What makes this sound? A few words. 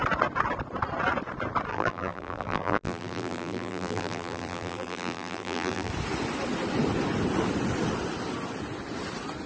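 ocean waves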